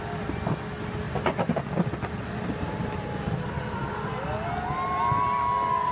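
New Year fireworks display going off over a dense crowd rumble, with a quick cluster of sharp bangs about one to one and a half seconds in. From about three and a half seconds in, several long held tones slide up and overlap.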